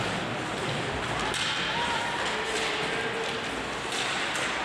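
Sports game noise: steady crowd and players' hubbub with scattered sharp knocks and thuds of play.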